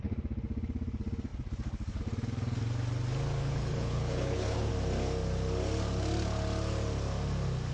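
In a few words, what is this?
ATV engine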